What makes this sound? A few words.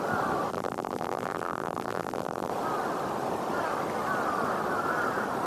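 crow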